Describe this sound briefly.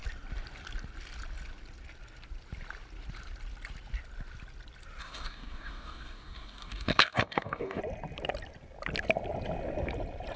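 Seawater sloshing and splashing around a camera at the surface of a floating shark cage, turning to muffled underwater sound when the camera dips below. A few sudden sharp splashes stand out.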